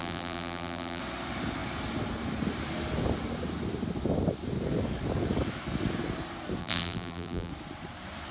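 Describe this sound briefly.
Heavy diesel dump truck engine running and revving unevenly as the truck manoeuvres and its hydraulic hoist raises the loaded tipper bed.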